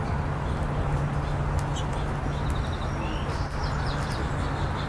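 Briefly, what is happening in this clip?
Small songbirds chirping now and then.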